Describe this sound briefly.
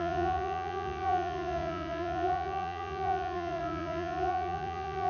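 Firehouse station siren sounding for a call, a loud steady wail whose pitch rises and falls in an even, regular wave.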